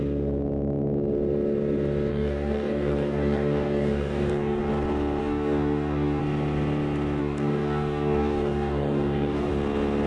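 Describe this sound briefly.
Fishing boat's motor running steadily at a constant speed while under way, with a haze of wind and water noise over it.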